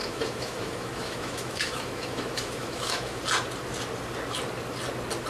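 Crispy fried fish being picked apart with the fingers and chewed: faint, scattered crackles and crunches, a few sharper ones about two and three and a half seconds in.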